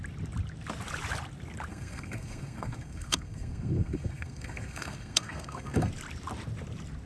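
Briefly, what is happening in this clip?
Wind buffeting the microphone in a low rumble, with water lapping against a plastic fishing kayak's hull and scattered light ticks and knocks.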